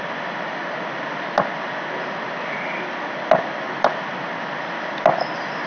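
Four sharp computer mouse clicks over a steady background hiss: one about one and a half seconds in, two in quick succession about half a second apart, and one more just over a second later.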